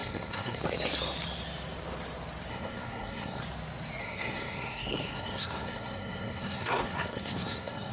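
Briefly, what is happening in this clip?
Forest insects droning steadily in two high tones throughout.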